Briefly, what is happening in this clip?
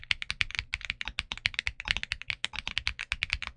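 Fast, continuous typing on a Keydous NJ87 Pro mechanical keyboard fitted with Kailh Box Coffee switches and PBT keycaps: a dense, unbroken patter of keystrokes.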